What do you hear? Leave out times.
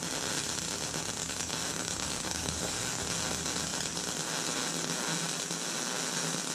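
Electric arc welding on a steel frame.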